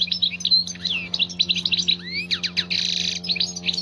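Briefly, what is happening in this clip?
European goldfinch singing in three long bouts of rapid, high, twittering notes and trills.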